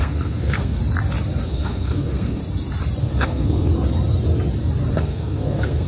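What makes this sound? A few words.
footsteps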